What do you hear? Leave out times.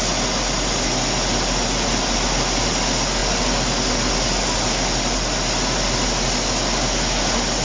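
Steady machine noise: a cobbler's sanding and finishing machine running without a break, a continuous rushing hum with a few faint steady tones, as used for sanding the new heels and finishing the sole edges.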